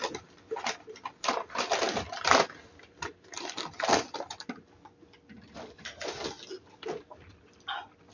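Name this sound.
paper bag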